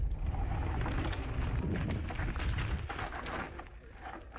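Wind buffeting the ride-mounted camera microphone while a mountain bike rattles and clatters over rough trail, coming on suddenly and loud for about three seconds before easing off.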